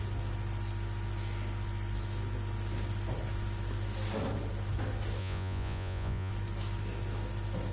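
Steady electrical mains hum with a thin high whine over it, and a single knock about four seconds in.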